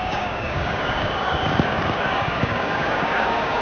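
Steady stadium crowd noise and field ambience picked up by the broadcast's field microphones during a football play, a low even wash with faint distant voices and no commentary.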